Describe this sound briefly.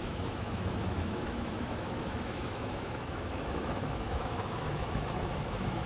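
Analogue model railway train running round sectional track: a steady rattle of small wheels on the rails, heard from a camera riding on a wagon of the moving train.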